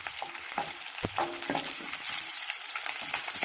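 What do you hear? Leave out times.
Chopped onions and dried red chillies sizzling in oil in a stainless steel kadai, a steady hiss, while a slotted steel spatula stirs them, scraping and clinking against the pan again and again.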